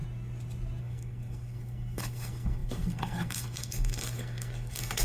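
Hands opening a trading card box and handling its foam insert and packaging: quiet rustling and crinkling, with a run of sharp clicks and crackles from about two to four seconds in, over a steady low hum.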